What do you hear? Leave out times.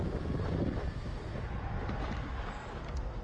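Wind buffeting a helmet-mounted microphone, with road rumble underneath, while riding a modified 72-volt Razor electric ride at speed.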